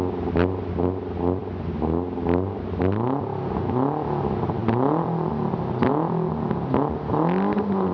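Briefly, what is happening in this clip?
BMW E30 318i's four-cylinder engine being revved up and down repeatedly.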